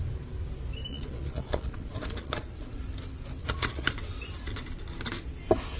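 Small screwdriver scraping and picking carbon deposits out of the clogged exhaust port of a Stihl FS 260 brushcutter's two-stroke cylinder, giving faint scratchy ticks at irregular intervals. The carbon build-up, which the mechanic blames on poor-quality two-stroke mix oil, is what robbed the engine of power.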